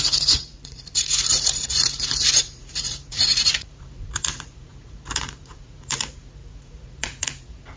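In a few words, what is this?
wire brush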